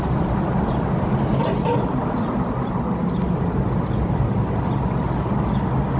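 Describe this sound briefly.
Road traffic and wind noise heard from a moving bicycle: a steady rushing hum with a faint constant tone.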